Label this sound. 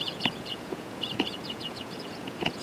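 sparrow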